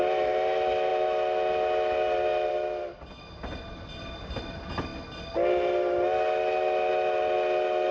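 Steam locomotive whistle sounding two long blasts, each a chord of several notes, about two and a half seconds apart. Between the blasts the train runs with a rumble and some clicks.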